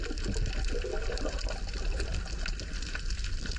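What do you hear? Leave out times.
Underwater sound through a submerged camera: a low rumble of moving water with scattered faint crackling clicks and some gurgling.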